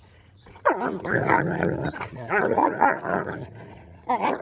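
Two young Kangal dogs play-fighting, growling at each other with open mouths in bouts, starting about a second in and again near the end.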